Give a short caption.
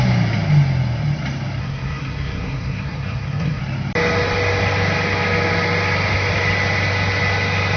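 Engine of a small tracked rice combine harvester running steadily.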